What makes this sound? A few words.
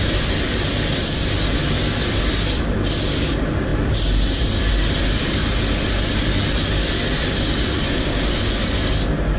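spray gun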